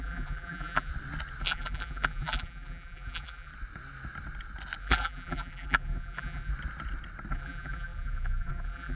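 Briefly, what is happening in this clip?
Snowmobile engine running steadily as the sled moves through snow.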